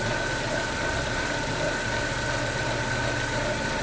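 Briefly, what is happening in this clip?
Chevrolet Montana engine idling with a steady high whine from the timing belt and its tensioner pulley. The mechanic suspects the belt is over-tightened or the tensioner was turned clockwise instead of counter-clockwise, pressing the belt against the water pump; the noise is worse when the engine is warm.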